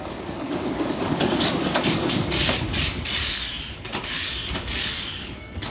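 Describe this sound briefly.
Wooden roller coaster trains running along the track, a loud rumbling rattle with fast, dense clacking of the wheels. The sound cuts abruptly between passes a few times.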